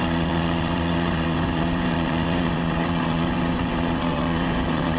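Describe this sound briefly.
Single-engine light aircraft's piston engine and propeller running at full takeoff power, a loud steady drone with rushing air noise, heard through a camera mounted under the wing.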